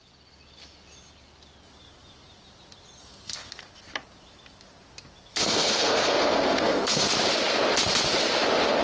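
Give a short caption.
Bushmaster AR-15 in .223 fired semi-automatic.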